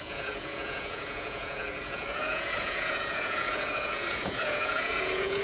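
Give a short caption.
Electric drive of a Traxxas TRX-4 Sport RC crawler whining as it crawls.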